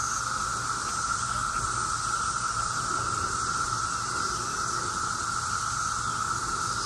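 A loud chorus of periodical cicadas: a steady drone holding one pitch, with a higher hiss above it.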